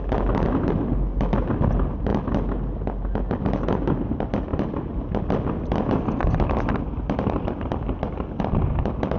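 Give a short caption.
Aerial fireworks going off in quick succession: a dense, unbroken run of bangs and crackling pops.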